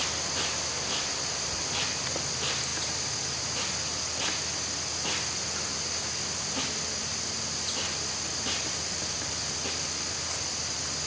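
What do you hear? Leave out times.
Crickets chirping steadily.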